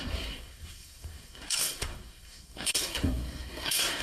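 Ratcheting spanner clicking in a few short bursts as it is worked back and forth on the nut of a manual rivet nut tool, drawing the rivnut tight so that it compresses and sets in the steel.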